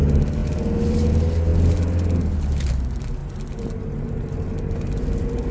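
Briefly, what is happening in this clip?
Car engine and road noise heard from inside the cabin while driving.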